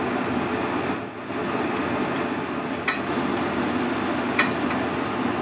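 Steady background hiss that thins briefly about half a second in, with two light, sharp clicks about a second and a half apart near the middle, the second a little louder.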